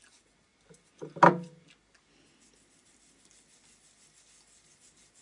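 Gritty homemade sugar scrub rubbed over skin with the fingers: a faint, fine scratchy rasping from about two seconds in. A single short, louder sound comes about a second in.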